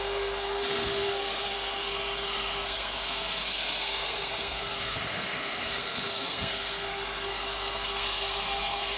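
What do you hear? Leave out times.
CNC router spindle running with a steady whine as its bit carves a pattern into board, over a continuous hiss of cutting.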